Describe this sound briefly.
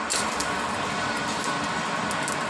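Steady rushing of a charcoal forge's air blower feeding the fire.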